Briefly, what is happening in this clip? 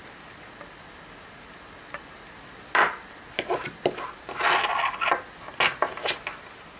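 Handling noise from a laptop's wall-plug power adapter and its coiled cord: scattered clicks and light knocks as they are turned over and set down on a wooden desk, with a short rustle of the cable.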